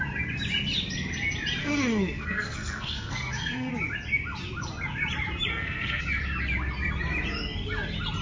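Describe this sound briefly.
Many caged white-rumped shamas (murai batu) singing at once, a dense, overlapping stream of whistled phrases, chirps and harsh notes with no break.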